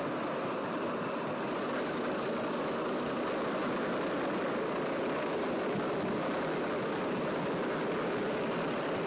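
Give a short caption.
Go-kart engine running steadily at racing speed, heard loud from on board the kart.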